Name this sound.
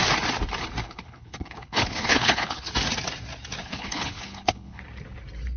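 food packaging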